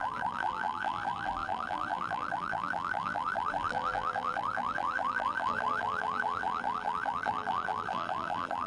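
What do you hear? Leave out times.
Emergency vehicle sirens sounding together.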